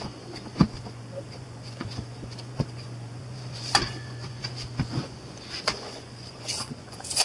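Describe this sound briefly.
A Bosch miter saw crosscutting maple boards: the motor runs in three bursts, the first short.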